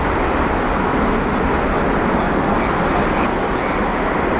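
Airbus A380-841's four Rolls-Royce Trent 900 turbofan engines running, a loud, steady jet roar with no break.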